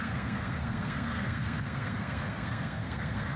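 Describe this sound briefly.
Open freight wagons loaded with ballast rolling past, a steady rumble of wheels on rail with a clickety-clack over the joints, as the last wagons of the train go by.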